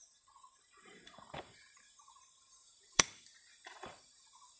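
One sharp click a little past halfway, with soft rustles shortly before and after it, over faint short chirps in the background.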